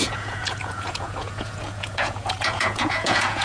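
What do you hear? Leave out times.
Metal spoons clinking and scraping on a metal tray, with slurping and chewing, heard as a scatter of short sharp clicks.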